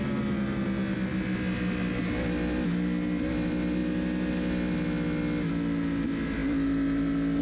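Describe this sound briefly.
Sportbike engine heard from the rider's seat, working hard on track. Its pitch climbs under acceleration and drops suddenly at gear changes and braking, several times over.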